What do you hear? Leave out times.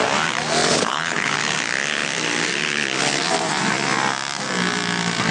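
Several racing ATV (quad) engines running hard on a dirt track, their pitch repeatedly rising and falling as they rev.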